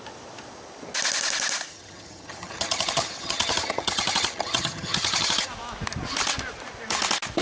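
Airsoft guns firing a series of short full-auto bursts, rapid clicking shots at roughly fifteen a second. The first burst comes about one and a half seconds in, and several more follow in quick succession.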